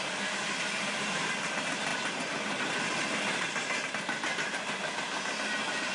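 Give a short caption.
Freight train hopper cars rolling past on steel wheels and rail, a steady rumble and clatter.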